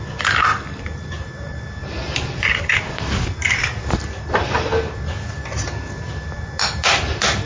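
Raw eggs tapped against the rim of a glass bowl and cracked open: sharp clicks and shell crunches, a few at a time, with the loudest pair of taps about seven seconds in.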